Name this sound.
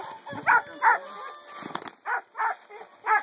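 animal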